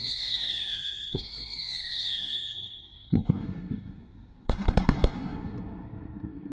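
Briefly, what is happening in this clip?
Fireworks.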